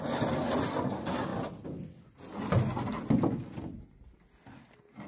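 Rustling and scraping as a large dark sheet and sacks are shifted about on dirt ground, with two sharp knocks about three seconds in, fading near the end.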